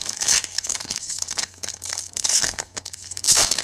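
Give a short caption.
A foil trading-card pack wrapper crinkling and tearing, with cards rustling against each other as they are handled.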